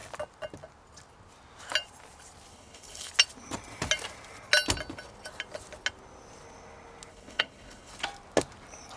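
Irregular metal clinks and knocks from a rusty front axle shaft and its U-joint yoke being handled and turned over on wooden blocks, with a heavier knock near the end.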